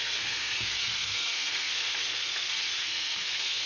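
Verdinhos (blue whiting) frying whole in hot oil in a nonstick frying pan: a steady sizzle.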